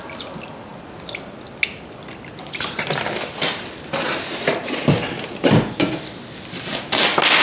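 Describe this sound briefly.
Sculptamold being mixed with water and paint in a plastic bucket: irregular scrapes, taps and clinks of a small metal scoop against the bucket.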